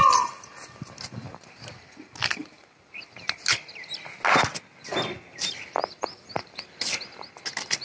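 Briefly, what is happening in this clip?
Black Labrador whining up at someone above it.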